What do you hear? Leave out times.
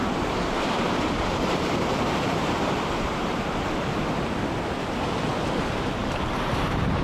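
Sea surf washing onto a rocky shore, a steady rushing noise, with wind buffeting the microphone.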